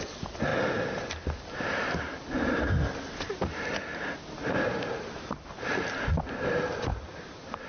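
A hiker breathing hard while climbing a steep trail, roughly one breath a second, with scattered knocks of footsteps and a pole on the ground.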